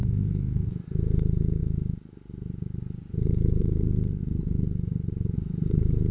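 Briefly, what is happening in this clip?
Domestic cat purring.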